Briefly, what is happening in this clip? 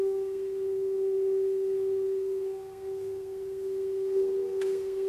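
Kyotaku, the Zen end-blown bamboo flute, holding one long, steady, nearly pure low note with faint overtones.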